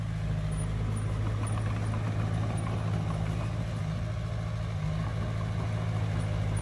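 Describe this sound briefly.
Heavy diesel engine of a dump truck or bulldozer running steadily, a constant low drone with no revving or stops.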